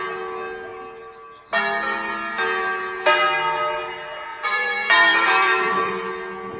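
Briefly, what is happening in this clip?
Church bells ringing from a village bell tower: bells of different pitch struck one after another in an uneven sequence, each stroke ringing on and overlapping the next.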